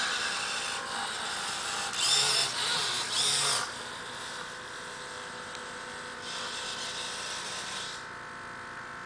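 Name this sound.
servo motor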